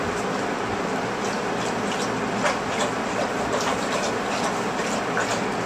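Eight-week-old Alaskan Malamute puppies scuffling on a concrete floor strewn with wood shavings: irregular light clicks and scratches of claws and scattering shavings, busier from about halfway, over a steady background hiss.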